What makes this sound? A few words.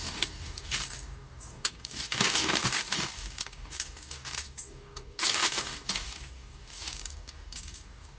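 lava rocks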